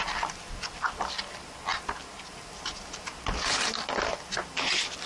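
Folded paper handled by hand: scattered light crinkles and taps, with a denser rustle about three seconds in.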